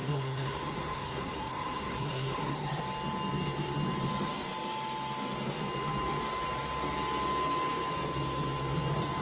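Dyson V11 Animal cordless stick vacuum running in Auto mode as its cleaner head is pushed across a wooden floor: a steady motor whirr with a high whine held at one pitch.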